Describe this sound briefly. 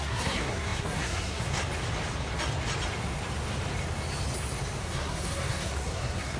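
CSX freight train of boxcars and a tank car passing close by, a steady rumble with the clickety-clack of wheels over rail joints.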